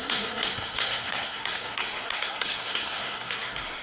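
Electric guitar's final chord ringing out through the amp and dying away in the first second. Over it, a lone pair of hands claps steadily, about three claps a second, and stops a little past halfway.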